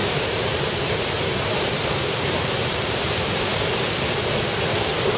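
Waterfall crashing down a rock face into a pool: a steady, loud rush of water.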